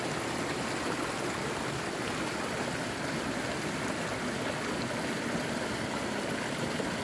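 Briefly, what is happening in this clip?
Rain-swollen creek running fast over rocks and small drops, a steady rush of water.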